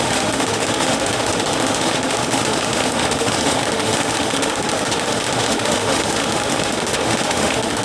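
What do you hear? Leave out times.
Top Sportsman drag cars' V8 engines idling loudly and steadily while they wait to launch.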